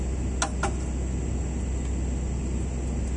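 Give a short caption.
Steady low hum of machinery running.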